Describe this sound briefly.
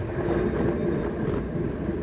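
Steady rolling rumble of track bicycles riding at speed.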